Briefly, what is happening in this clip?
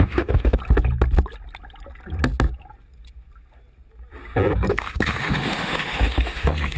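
Sea water sloshing and gurgling around a camera held just under the surface, with irregular low thumps throughout.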